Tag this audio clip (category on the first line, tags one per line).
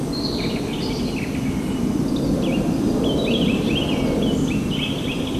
Soundscapes > Nature
data-to-sound
phenological-recording
natural-soundscape
soundscape
field-recording
raspberry-pi
weather-data
Dendrophone
sound-installation
nature
artistic-intervention
modified-soundscape
alice-holt-forest